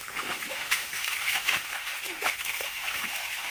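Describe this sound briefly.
Shallow muddy water splashing and sloshing, irregularly and many times over, as several people wade through it and scoop with baskets and basins.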